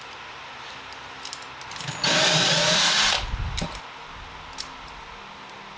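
A power drill runs once for about a second, around two seconds in, driving a screw to mount a concealed cabinet hinge.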